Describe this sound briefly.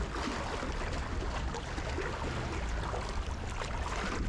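Small waves lapping and splashing against breakwater rocks, with wind rumbling on the microphone.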